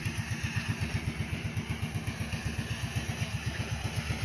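DJI Agras T30 six-rotor agricultural drone in flight, its rotors giving a steady low hum that pulses evenly, several times a second.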